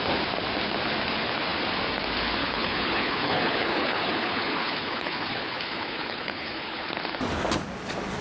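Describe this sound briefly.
Rain falling steadily on a parked car, with many separate drops ticking on the windshield and bodywork.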